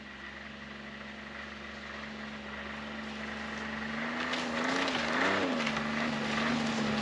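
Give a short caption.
Ski-Doo Expedition 900 SE snowmobile's four-stroke three-cylinder engine approaching at low, feathered throttle, growing steadily louder.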